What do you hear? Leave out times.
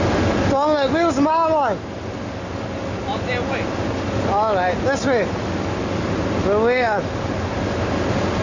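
Steady rush of wind and water over the low drone of a sport-fishing boat's engine while it trolls at sea.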